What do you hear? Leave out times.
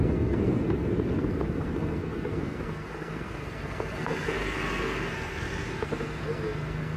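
Low road rumble of a car driving in city traffic.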